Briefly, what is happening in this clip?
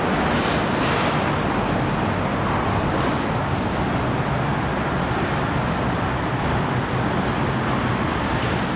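Steady road-traffic rumble.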